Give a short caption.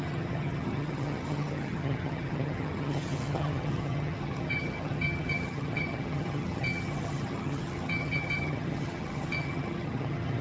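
Steady low hum with a haze of background noise.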